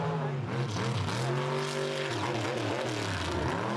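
Mega mud truck engine revving hard, its pitch rising and falling several times as the throttle is worked.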